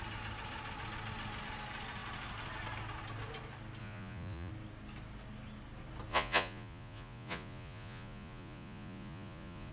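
Tracker OX400 utility vehicle's engine running low and steady at idle. A little past halfway there are two sharp clacks close together, then a third about a second later.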